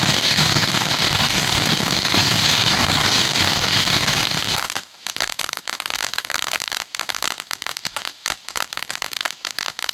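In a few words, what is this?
firework fountain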